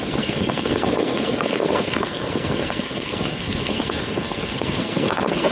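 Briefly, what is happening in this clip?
Mountain bike rolling downhill over a rough dirt track: tyres rumbling.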